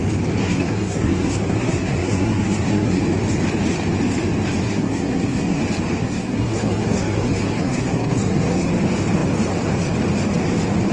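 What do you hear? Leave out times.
Same tractor's diesel engine running steadily while driving a SIP Šempeter corn picker through the crop, the picker's rollers and chains rattling and clattering as ears are stripped and dropped into its box.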